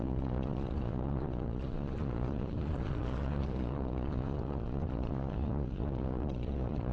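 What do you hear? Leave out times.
Steady wind noise buffeting a handlebar-mounted action camera's microphone as an electric mountain bike is ridden, with tyre rumble and small rattles of the bike over a rough track.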